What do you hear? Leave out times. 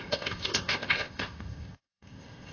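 Light clicks and small metal clinks from a gloved hand fitting an ABS sensor wire and its clip back onto a car's brake hose bracket at the front steering knuckle.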